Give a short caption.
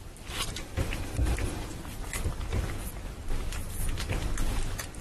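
Newborn puppies suckling at their mother's teats: faint, irregular wet smacking and clicking.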